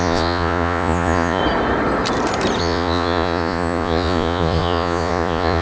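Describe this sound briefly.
Small birds chirping and singing over a steady low rumble from Bulleid Light Pacific steam locomotive No. 34028 Eddystone approaching with its train.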